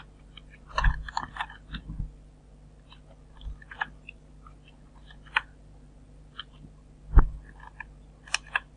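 Computer keyboard keystrokes, faint and uneven: small clusters of clicks with pauses between them, one heavier knock late on.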